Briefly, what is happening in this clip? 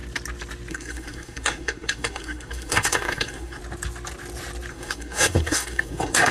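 Raccoons and a baby skunk feeding from seed dishes on a wooden deck: scattered faint clicks and crunches of chewing and picking at peanuts and seed.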